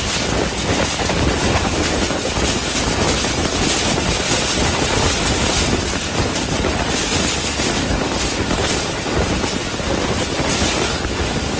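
Steady running noise of a passenger train moving at speed, heard from the side of the coach: wheels rolling on the rails under a constant rush of air over the microphone.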